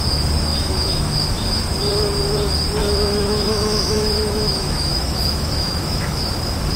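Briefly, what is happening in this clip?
A steady, high, pulsing insect chorus over a low steady rumble.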